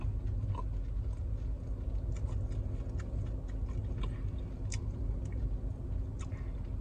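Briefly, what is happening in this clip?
A man chewing a spicy fried chicken sandwich, with faint, scattered wet mouth clicks, over a low steady rumble.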